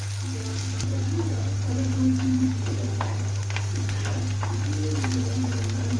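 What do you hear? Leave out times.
Chopped onions sizzling as they fry in hot oil in a nonstick kadai, with a wooden spatula stirring them and scraping against the pan in small clicks. A steady low hum runs underneath.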